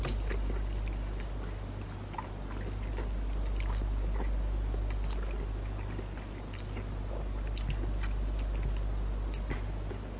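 A man eating instant ramen noodles: chewing and mouth sounds with a few short sharp clicks scattered through, over a steady low hum.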